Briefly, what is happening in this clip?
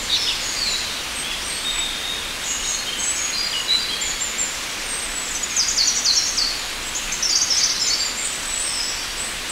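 Small birds chirping and twittering in quick, high calls and short trills, over a faint steady hiss.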